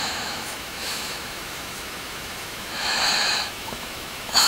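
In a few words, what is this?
breathing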